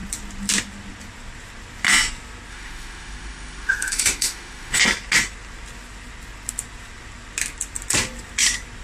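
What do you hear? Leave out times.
Scattered sharp clicks and cracks of a boiled crab's hard shell as its legs are twisted and pulled off and laid on a glass plate.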